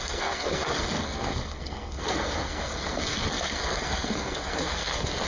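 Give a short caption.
Outdoor noise on a hat-mounted camera's microphone: a steady low wind rumble with scattered rustling and crackles from movement in long grass, over flowing river water.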